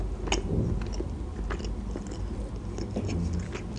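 Close-miked mouth sounds of a person chewing a soft Barni sponge cake with chocolate filling, with scattered small clicks, the sharpest about half a second in.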